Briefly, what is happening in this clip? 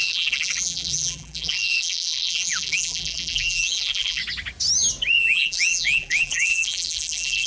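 Bird-lure (pikat) recording of many small songbirds chirping together in a dense, unbroken high twittering.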